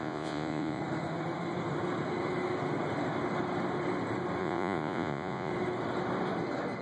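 Electric hoist motor running steadily as it lifts a lathe on slings, with a faint steady hum; it stops with a click near the end.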